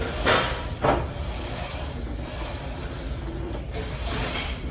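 Plate-loaded leg press in use: the loaded sled moving on its rails over a steady low hum. There are two short rushes of noise about half a second and a second in.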